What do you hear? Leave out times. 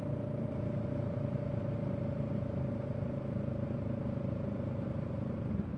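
Honda Rebel 500's parallel-twin engine running at a steady cruise in fourth gear at about 38 mph.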